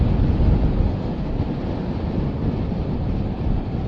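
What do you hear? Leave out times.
Wind rushing over the microphone of a moving rider, mixed with road and traffic noise.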